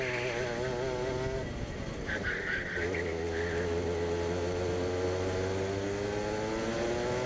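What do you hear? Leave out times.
Go-kart engine heard from on board, its pitch climbing as it accelerates and dropping as it slows, several times over.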